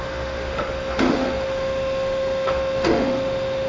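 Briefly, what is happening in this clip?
Mahovi two-post car lift running steadily with a hum as it raises the car body.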